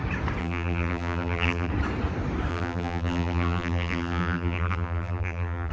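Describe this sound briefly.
Crows cawing repeatedly.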